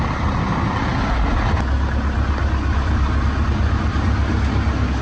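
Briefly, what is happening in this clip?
Straight-piped Scania truck engine pulling under load, heard from inside the cab.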